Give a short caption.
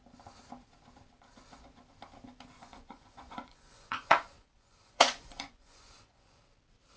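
Screwdriver working a rusty screw on the cast-iron crank wheel of an old breast drill: faint rasping, scraping strokes.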